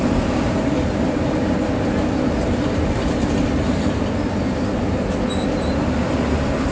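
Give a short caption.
A bus's engine and road noise heard from inside the driver's cab while the bus drives along a highway: a steady drone with no letup.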